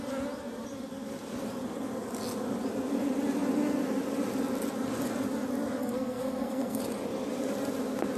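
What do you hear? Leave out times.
A colony of wild honeybees buzzing steadily over their exposed comb, a dense, even hum, with a few sharp clicks through it.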